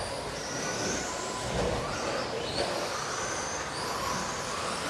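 RC stadium and short-course race trucks lapping a track, their electric motors whining in repeated rising and falling sweeps as they speed up and slow down.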